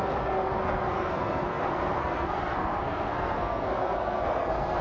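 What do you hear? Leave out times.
Steady noise of busy motorway traffic, lorries and cars passing at speed, with faint whines coming and going.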